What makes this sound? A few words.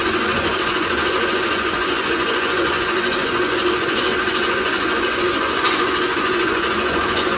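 film projector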